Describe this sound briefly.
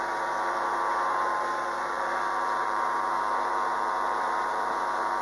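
Freight train of covered hopper wagons rolling slowly through a rail yard, heard from a distance as a steady, high whine.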